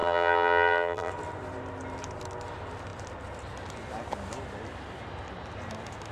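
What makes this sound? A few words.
train horn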